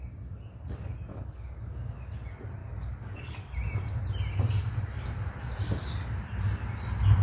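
Small birds chirping over a low steady rumble, with a few scattered soft knocks, louder in the second half.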